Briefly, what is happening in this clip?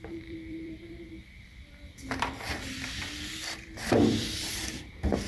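Blind slats clacking and knocking against each other, with rubbing, as a microfibre dust mitt is wiped along them.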